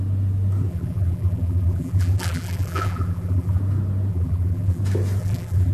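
Steady low hum with a few light knocks and clicks, about halfway through and again near the end, from a hot dog and a kitchen knife being handled on a plastic cutting board.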